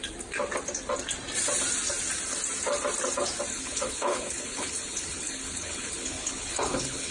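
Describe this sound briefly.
Chopped ginger and garlic sizzling in hot oil in an aluminium kadai, with a scatter of sharp clicks.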